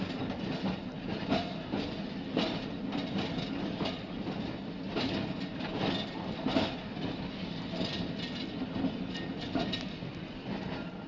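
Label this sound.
rail vehicle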